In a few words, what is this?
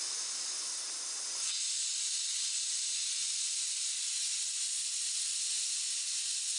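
hiss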